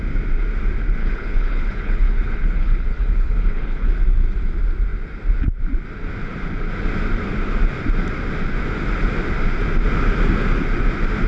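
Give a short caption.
Skis running on packed snow with a steady hiss and scrape, under wind buffeting the microphone as the skier descends.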